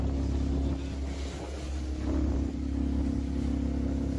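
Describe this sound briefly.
Small fishing boat's engine running steadily while the boat is underway on open water.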